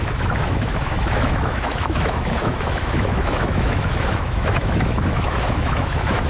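Water rushing and splashing along the hull of an RS600 dinghy sailing at speed, with steady wind noise on the deck-mounted microphone.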